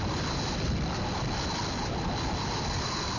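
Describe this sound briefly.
Wind rushing over the microphone of a phone held out of a moving car's window: a steady, unbroken roar of wind noise.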